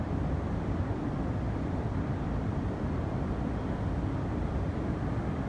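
Blast furnace tap hole being opened: a steady, loud roar, heaviest in the low range, with no separate knocks or bangs.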